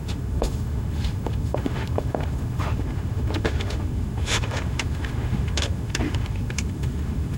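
Footsteps and shoe scuffs on pavement, a run of short, irregular taps over a steady low background rumble.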